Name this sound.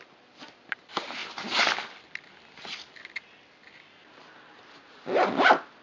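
zipper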